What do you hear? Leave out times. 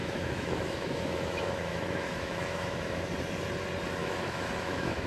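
Claas Xerion tractor's diesel engine running steadily under load while pulling a Köckerling cultivator through the soil.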